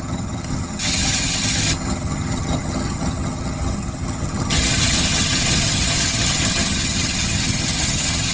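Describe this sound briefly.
Ducati 916 SPS's L-twin engine running steadily without revving.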